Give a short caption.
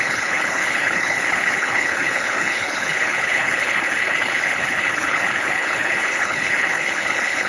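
MAPP gas torch on a hose burning with a steady hiss as its flame heats an aluminum coil joint for brazing.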